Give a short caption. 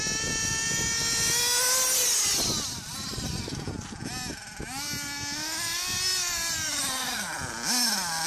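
HoBao Hyper 7 TQ2 buggy's .21 three-port two-stroke nitro engine at full throttle: a high-pitched buzz whose pitch climbs and falls again and again as the throttle is opened and closed.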